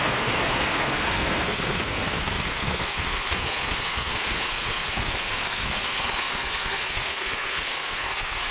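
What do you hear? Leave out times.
High-speed film slitting and rewinding machine running steadily: an even rushing hiss with faint steady whining tones from the machine.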